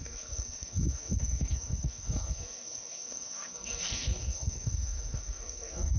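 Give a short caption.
Steady high-pitched insect chorus, with irregular gusts of wind buffeting the microphone.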